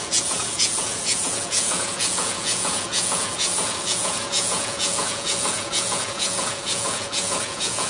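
Ruida RD-12/22-100A high-speed paper cup machine running, with a steady mechanical din and a sharp hiss that repeats evenly about two to three times a second.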